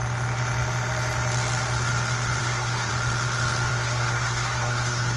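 Motor-driven sanding drum running with a steady hum, while a cordless drill spins a copper rivet against the abrasive; about a second in, a steady sanding hiss sets in as the rivet head is deburred.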